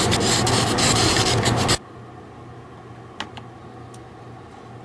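Aerosol spray-paint can hissing for about two seconds, then stopping abruptly. A few faint clicks follow.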